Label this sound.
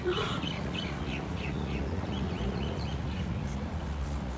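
bird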